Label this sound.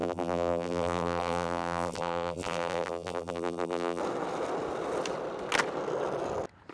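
skateboard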